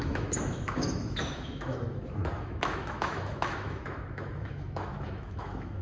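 Irregular sharp clicks and knocks, several with a short high ringing, about a dozen over several seconds.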